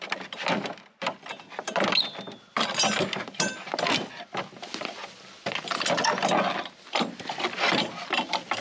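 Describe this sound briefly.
A steel pallet buster prying deck boards off a wooden pallet: a series of short creaks, cracks and knocks as the nailed boards are levered up and the tool knocks against the wood.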